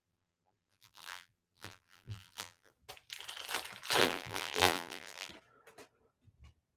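A Bowman Chrome trading-card pack's foil wrapper crinkling as it is handled, then torn open in a longer tearing stretch about three seconds in.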